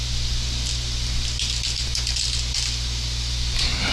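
Computer keyboard keys being typed, a handful of separate clicking keystrokes, over a steady low electrical hum.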